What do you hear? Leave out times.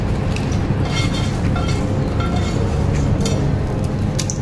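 Spatula stirring curd rice in a stainless steel bowl, with scattered metal-on-metal clinks and knocks against the bowl.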